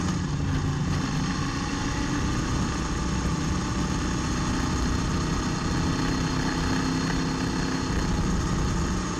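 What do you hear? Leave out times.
Motorcycle engine running under way, its pitch climbing several times as the bike accelerates, over a heavy rumble of wind noise on the bike-mounted microphone.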